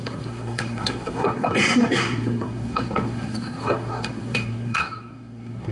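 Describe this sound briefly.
A wooden spoon stirring and scraping a thick flour-and-fat white roux in a pot, with many short knocks against the pot, over a steady low hum.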